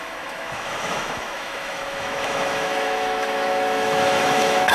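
Wind and surf noise under a soft drone of several held steady tones that swells in over the second half. Near the end comes a sudden burst of coughing from the woman who has just gulped red wine straight from the bottle, though she had said she can't take it.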